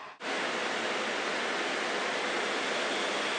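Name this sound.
light rail train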